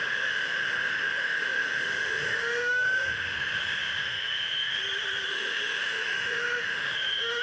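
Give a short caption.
Electric go-kart running at speed: a motor whine that rises and falls in pitch as the kart speeds up and slows through the corners.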